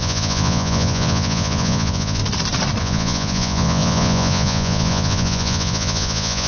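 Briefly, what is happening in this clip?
Tractor engine running under load, driving a rear-mounted rotary mulcher that shreds banana stalks and leaves.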